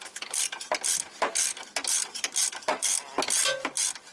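Hand ratchet clicking in quick short strokes as it turns the sway bar end link fastener loose, while a wrench holds the nut from spinning.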